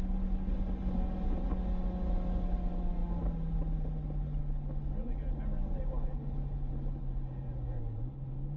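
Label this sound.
car engine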